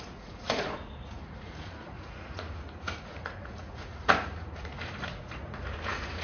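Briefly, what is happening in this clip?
Scissors snipping through a padded plastic mailer, with the plastic crinkling and crackling as it is cut and pulled open.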